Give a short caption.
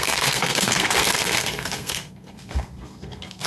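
Crinkling and rustling of something being handled, in two long stretches, with scattered clicks and light knocks in between.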